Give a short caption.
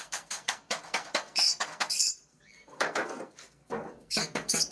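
Caged budgerigars and other small pet birds chirping and chattering in bursts of short, high calls.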